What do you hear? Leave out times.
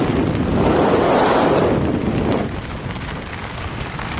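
Wind rushing and buffeting over the microphone of a camera descending under a canopy, rising and easing in strength without any engine tone.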